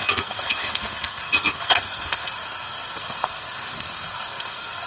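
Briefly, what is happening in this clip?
Potato sticks frying in sunflower oil in a stainless steel pan, a steady sizzle.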